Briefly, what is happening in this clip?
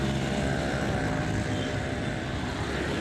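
Steady street traffic: motorcycle, scooter and auto-rickshaw engines running past in a constant low drone.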